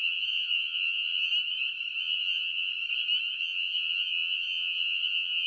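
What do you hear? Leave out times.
Dense, steady chorus of spring peepers: many frogs giving high, piping peeps that overlap into one continuous shrill.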